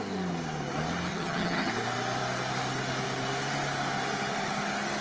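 UAZ off-roader on BTR armoured-carrier tyres pushing through deep mud. Its engine drops in revs about half a second in, then climbs and holds steady under load over a dense rush of churning tyres and mud.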